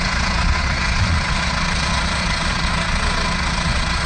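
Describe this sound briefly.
Engines running steadily at idle, with an uneven low rumble.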